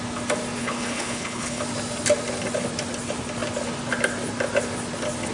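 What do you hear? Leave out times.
Hand ratchet clicking in short, irregular strokes with light metallic clinks as fittings on a Cummins diesel's cylinder head are worked. A steady low hum runs underneath.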